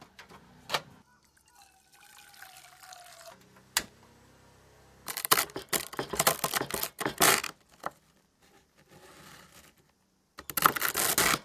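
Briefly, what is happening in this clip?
Water poured into a pan on a portable gas stove, with a few loud brief handling noises. Later a steady bubbling as dry instant ramen noodles cook in shallow simmering water.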